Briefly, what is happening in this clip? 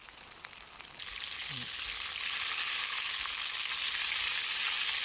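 Bacon-wrapped chili peppers deep-frying in a pan of hot oil.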